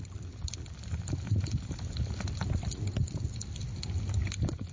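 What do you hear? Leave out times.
Underwater sound picked up by a camera: a low, muffled water rumble that swells and fades, with many sharp clicks and crackles scattered throughout.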